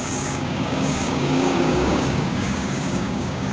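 Corded electric hair clippers running with a steady buzz during a haircut.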